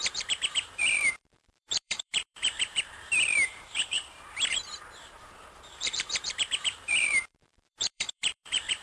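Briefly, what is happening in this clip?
Birds chirping.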